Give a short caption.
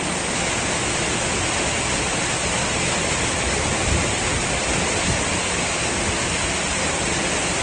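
Steady rush of water pouring and churning into a polar bear's pool, with a few brief low thumps.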